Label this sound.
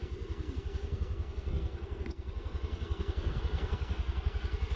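scooter engine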